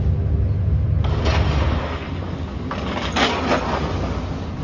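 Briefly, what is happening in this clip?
City bus rumbling along, heard from inside the cabin: steady low engine and road noise.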